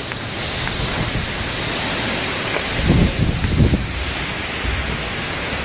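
Wind-driven rain, a steady rushing hiss, with gusts of wind buffeting the microphone in low rumbles about three to four seconds in.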